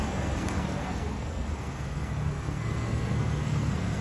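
A motor vehicle's engine running, a steady low rumble with road noise.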